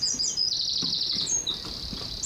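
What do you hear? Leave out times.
A small songbird singing.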